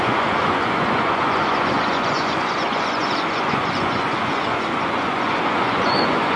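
Steady wash of breaking ocean surf, an even hiss of waves.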